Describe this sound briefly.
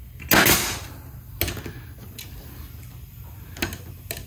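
Brad nailer firing three sharp shots.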